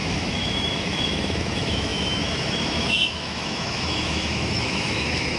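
Street traffic with three-wheeler auto rickshaws and a truck running past: a steady mix of engine rumble and road noise.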